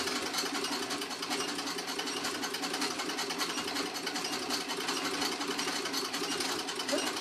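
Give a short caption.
Antique Singer 27 treadle sewing machine, its vibrating-shuttle mechanism stitching at a steady speed with a rapid, continuous clatter.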